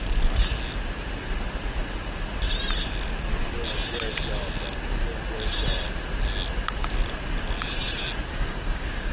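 A fly reel's click-and-pawl ratchet buzzing in about six short bursts of roughly half a second each, as line moves on the reel of a spey rod bent under a hooked steelhead. A few sharp clicks fall between the bursts, over a low rumble of wind and water on the microphone.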